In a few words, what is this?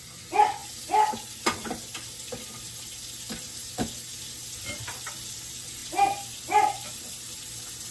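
dog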